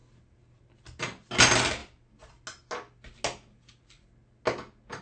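Trading cards being handled on a tabletop: a string of short rustles and taps, the loudest a half-second rustle about a second in.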